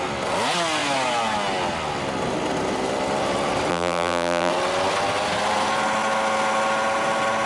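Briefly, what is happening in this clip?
Aprilia RS250 race bike's two-stroke, two-cylinder engine revved while standing.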